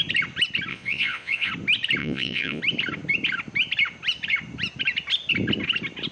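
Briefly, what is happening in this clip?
Bulbuls chattering in long, rapid, harsh bouts: a caged decoy bulbul scolding a wild bulbul perched nearby, a territorial challenge.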